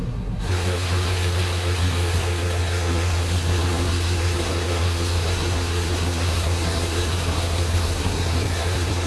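1995 GMC Suburban's 5.7-litre throttle-body-injected V8 catching about half a second in, then idling steadily just after a running valve adjustment; the owner finds it sounds good, with nothing abnormal.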